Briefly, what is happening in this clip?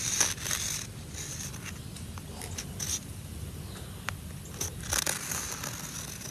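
Sidewalk chalk scraping across concrete in several strokes of different lengths.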